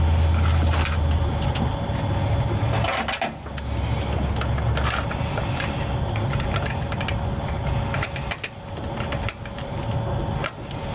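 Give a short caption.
Small clicks and rubbing of the ignition coil wire and spark plug wires being handled and fitted at the coil and distributor cap of an engine that is not running.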